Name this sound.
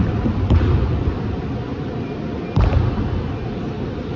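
basketball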